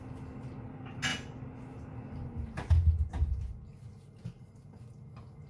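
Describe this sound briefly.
Wooden spatula stirring a thick coconut-milk stew in a wok, knocking against the pan now and then, over a steady hum.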